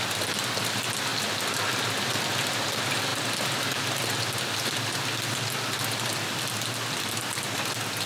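Light rain pattering steadily: a soft hiss scattered with many small drip ticks.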